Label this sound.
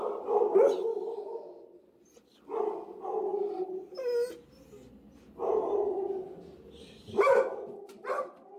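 dog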